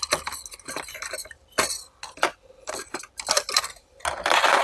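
Small plastic parts of a quartz clock movement being handled and pried apart by hand: light, irregular clicks and taps, with a short scraping rustle about four and a half seconds in.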